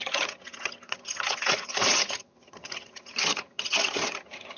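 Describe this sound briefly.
Metallised anti-static bag crinkling as it is handled and pulled open by hand to take out a hard drive, a run of irregular crackles with no steady rhythm.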